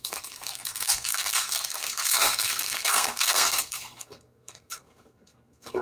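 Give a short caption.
Foil wrapper of a Panini Chronicles trading-card pack being torn open and crinkled by hand.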